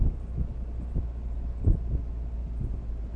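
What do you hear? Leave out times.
Jeep Cherokee XJ driving along a rough dirt track, heard from an outside-mounted camera.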